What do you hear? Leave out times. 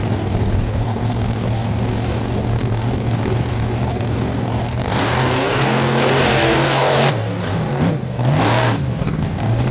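Monster truck engines running hard on a dirt track.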